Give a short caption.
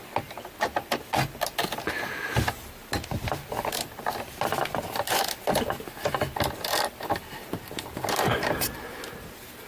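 Socket ratchet on an extension bar undoing a T30 screw behind the instrument cluster.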